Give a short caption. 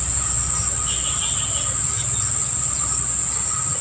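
Insects chirring steadily in a high and a lower pitch.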